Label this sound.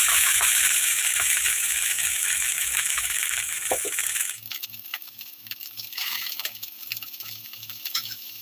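frying rice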